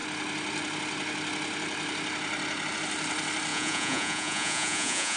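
Isuzu dump truck's diesel engine running steadily while the hydraulic hoist raises the loaded tipper body. A steady whine runs with it and stops about four and a half seconds in, as a hiss in the highs grows.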